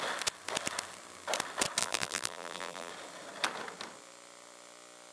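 RC model airplane rolling to a stop on asphalt, with a run of sharp knocks and rattles from the airframe and wheels. About four seconds in these give way to a steady electrical buzz once it comes to rest.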